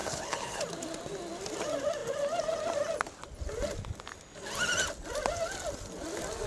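Electric drive motor and gearbox of a scale RC crawler whining as it climbs, the pitch rising and falling with throttle and load, louder about four and a half seconds in. Scattered sharp clicks and snaps run through it.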